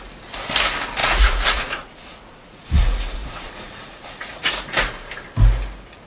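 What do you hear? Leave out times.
Eating sounds from a kebab meal: irregular bites, chewing and rustling, with a few dull bumps.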